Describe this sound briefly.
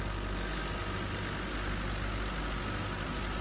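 640 tractor's diesel engine running steadily at a fixed throttle, driving a thresher through its PTO to thresh chickpeas.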